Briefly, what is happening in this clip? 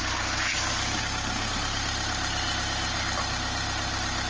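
A car engine idling steadily.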